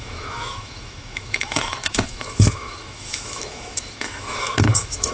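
Hand wire stripper working on a thin blue wire: a few sharp clicks and snaps as the jaws close and the insulation pulls off, the loudest about four and a half seconds in.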